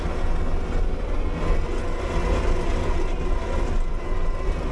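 Kubota SVL75-2 compact track loader's diesel engine running steadily under load, heard from inside the cab, while it drives a Bobcat Brush Cat rotary brush cutter through grass. A constant loud drone.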